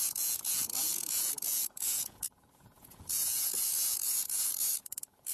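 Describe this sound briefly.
Fishing reel ratchet clicking as the reel is worked on the rod, over a steady hiss.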